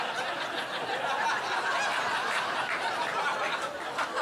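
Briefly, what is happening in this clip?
Audience laughing at a stand-up punchline: the laughter starts at once and slowly dies away.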